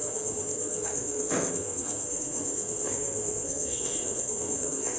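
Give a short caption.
An insect trilling steadily at a high pitch in a fast, even pulse, over a steady low hum.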